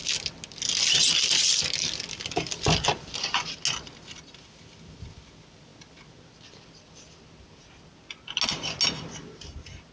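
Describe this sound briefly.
Plastic film and tissue wrapping crinkling and tearing as the parts of a DIY wall clock kit are unwrapped by hand.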